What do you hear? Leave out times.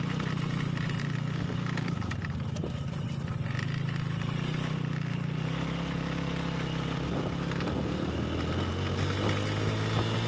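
Small underbone motorcycle engine running while riding a rough dirt track.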